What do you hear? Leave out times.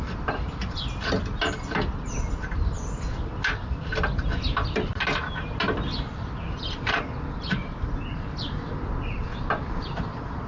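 Scattered light clicks and knocks of metal as a new rear shock absorber is worked up into its upper mount on a Nissan Pathfinder.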